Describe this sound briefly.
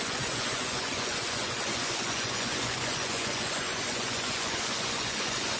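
Milwaukee M18 FUEL 2980-20 6-inch brushless cordless angle grinder cutting into a steel door jamb, a loud steady grinding hiss without a break. The blade is worn and no longer bites into the steel the way a new one does.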